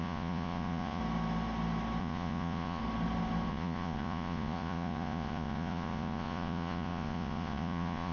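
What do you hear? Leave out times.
Kubota B2650 tractor's three-cylinder diesel running steadily as it powers the BH77 backhoe, with a higher whine that drops out and comes back as the boom, bucket and thumb are worked.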